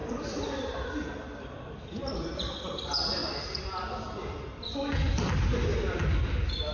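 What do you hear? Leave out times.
Echoing gymnasium sounds of a volleyball practice match: players' scattered voices and calls, with several sharp thuds of the ball being struck or bouncing on the wooden floor.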